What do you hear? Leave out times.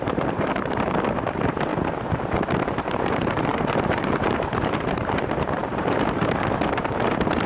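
Wind buffeting the camcorder's microphone as it moves, a rough rumbling rush full of irregular crackles.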